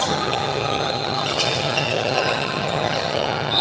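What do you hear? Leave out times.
Basketball game in a large, echoing gym: a ball bouncing as it is dribbled, shoes and footfalls on the hardwood, and indistinct voices from the court and benches.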